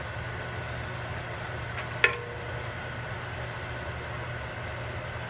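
Steady low mechanical hum, with a single sharp knock and brief ring about one and a half seconds in as the plastic spatula strikes the metal pan.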